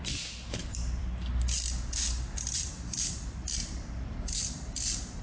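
Hand ratchet clicking in repeated short bursts, about three a second from about two seconds in, as it is worked back and forth to loosen the oil filter cover bolts on a Bajaj Dominar 400 engine.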